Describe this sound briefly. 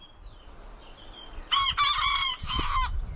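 Serama bantam roosters crowing.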